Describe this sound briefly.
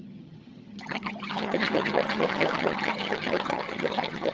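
A hand swishing and splashing in a tub of foamy soapy water, washing a plastic toy.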